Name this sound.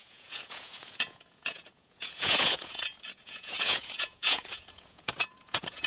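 tent stove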